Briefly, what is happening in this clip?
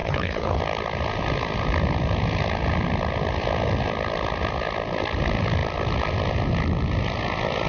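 Ka-52 coaxial-rotor attack helicopters flying low overhead: steady rotor and turbine noise.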